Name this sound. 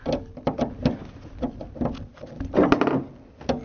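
door latch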